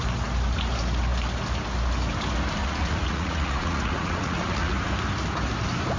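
Rain falling on shallow floodwater and wet leaf litter: a steady patter with scattered single drops ticking out, over a low rumble.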